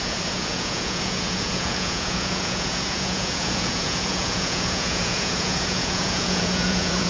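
Steady rushing noise of an indoor water park, with a steady low hum underneath, getting a little louder toward the end.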